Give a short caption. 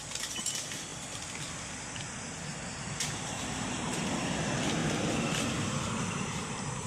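Crackling and snapping as a long-poled harvesting blade works against the frond bases of a low oil palm.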